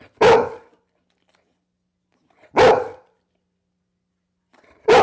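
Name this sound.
dog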